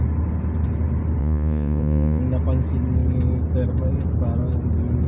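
Steady low rumble of a car driving on the road, heard from inside the cabin, with voices talking softly over it.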